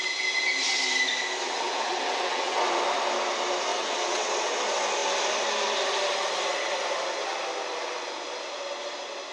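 JNR 113 series four-car electric train passing a station platform: the steady running noise of its wheels on the rails, fading slowly as it draws away over the last few seconds.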